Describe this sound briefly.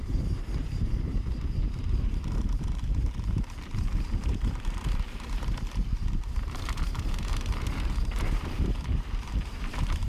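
Mountain bike riding fast down a loose dirt singletrack: wind buffeting the action camera's microphone over the rumble and rattle of the tyres and bike on the rough trail.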